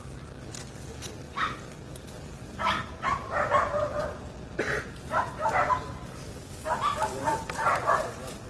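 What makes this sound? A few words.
voices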